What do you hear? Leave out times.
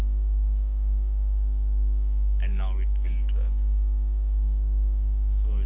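Steady electrical mains hum with a long ladder of overtones, the loudest thing throughout.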